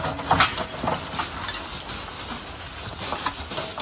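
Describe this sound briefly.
A team of draft horses walking through deep dry leaves, hooves crunching and shuffling irregularly, with harness chains and a wheeled forecart rattling along behind them.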